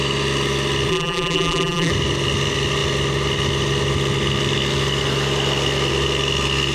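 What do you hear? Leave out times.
Engine running at a constant speed.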